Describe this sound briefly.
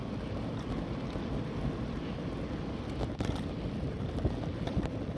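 Steady rush of wind and tyre noise from a moving bicycle, broken by frequent small knocks and rattles.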